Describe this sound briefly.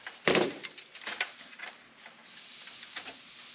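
Scattered clicks and knocks of metal parts and tools being handled on a steel desktop PC chassis during teardown.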